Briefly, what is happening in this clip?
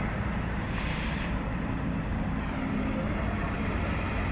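Oxy-fuel cutting torch hissing as it cuts through steel angle iron.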